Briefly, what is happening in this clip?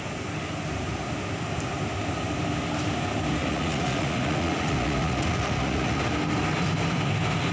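Indian Railways WAP-4 electric locomotive drawing slowly alongside on the next track, its motors and blowers giving a steady hum with a faint whine that grows steadily louder as it comes close.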